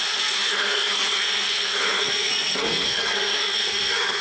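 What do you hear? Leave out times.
Henschel narrow-gauge steam tank locomotive hissing steam steadily, with several high tones held in the hiss.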